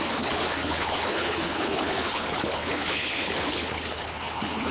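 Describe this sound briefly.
Water lapping and trickling against a small boat, with scattered small knocks and clicks and a steady low hum underneath.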